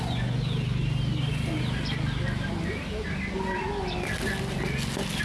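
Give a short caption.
Birds calling in the background.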